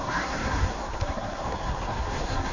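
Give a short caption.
Motorcycle engine running at low speed on the move, a fast, even run of firing pulses.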